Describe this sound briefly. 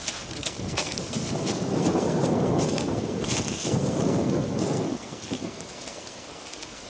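Footsteps crunching and rustling through dry fallen leaves and brush, in two longer spells of walking.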